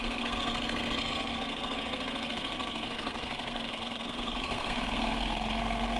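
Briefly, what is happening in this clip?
A 2010 Suzuki 2.5 HP four-stroke outboard motor running on a test run after a repair of its broken water pump tube, with cooling water coming through.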